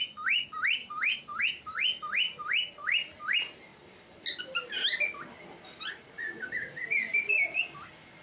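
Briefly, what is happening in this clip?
Cockatiel singing and whistling.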